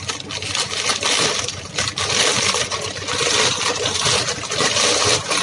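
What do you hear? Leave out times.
Plastic rustling and crinkling in irregular surges as a white poly mailer bag is opened and handled.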